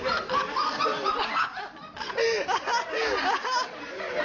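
Several people laughing hard together. Wooden Jenga blocks clatter down at the start.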